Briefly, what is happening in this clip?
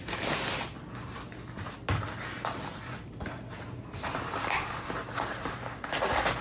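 Parcel packaging rustling and crackling as it is handled and pulled at by hand in an effort to get it open, with a few sharp crackles.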